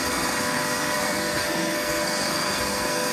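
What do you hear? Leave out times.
Horizontal baler's hydraulic power unit running: an electric motor and pump giving a steady hum with a few held tones.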